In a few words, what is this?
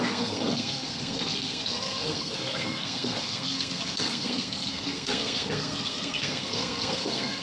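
cooking pan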